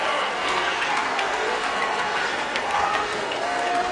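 A large indoor audience applauding steadily, with scattered voices mixed into the clapping.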